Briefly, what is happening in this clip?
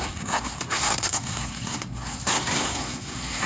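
Inflated plastic bubble-cushion film rustling and crinkling as it is handled, with several sharp crackles.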